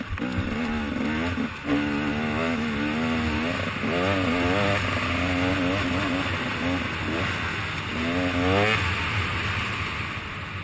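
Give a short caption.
Off-road motorcycle engine revving up and down over and over as the rider accelerates out of corners and backs off into them.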